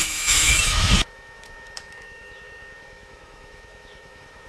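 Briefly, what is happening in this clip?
Angle grinder with a cutoff wheel running and cutting thin steel.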